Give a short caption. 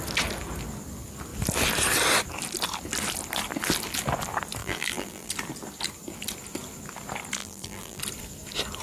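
Close-up chewing and crunching of a meal of rice, curry and stuffed okra (bharwa bhindi) eaten by hand, many small wet mouth clicks throughout.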